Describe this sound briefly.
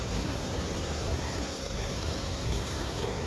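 Stick (SMAW) welding arc on carbon-steel pipe, a steady crackling sizzle.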